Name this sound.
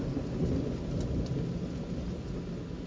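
thunderstorm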